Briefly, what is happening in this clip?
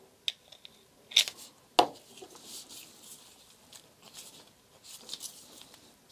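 Sharp metal clicks and clinks as an impact driver's hammer assembly is worked in a gear puller and prodded with a screwdriver. There are a few separate clicks.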